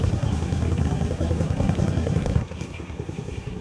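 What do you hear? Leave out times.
Portable air compressor running with a rapid, even pulsing, pumping air into a flat ATV tire to re-seat it on the rim.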